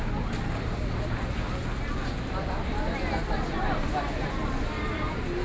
Walking through the Night Market, Traffic Sound, Tourist, Various shops voices
Sony PCM D50+ Soundman OKM II